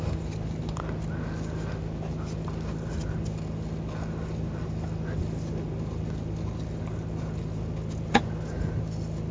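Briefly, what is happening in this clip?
A steady low hum with a few faint clicks while bolts are threaded in by hand.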